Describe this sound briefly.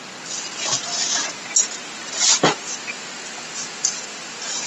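Scattered clicks of a computer mouse and keyboard.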